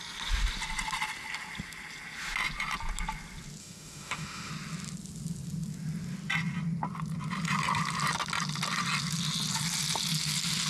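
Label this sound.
frying pan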